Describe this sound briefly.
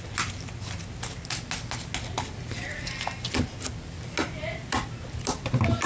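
Homemade glue-and-liquid-starch slime being squeezed and pressed between the hands, giving sharp wet pops and clicks.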